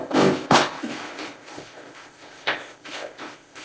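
Light handling noises at the worktable as a lid of paint mixture is worked: a few short scrapes and taps, most of them in the first second, with one more about three seconds in.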